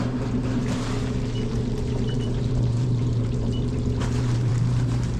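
Frozen french fries bubbling and sizzling hard in a commercial deep fryer's hot oil, with a single knock just after the start as the basket goes in. A steady low hum runs underneath.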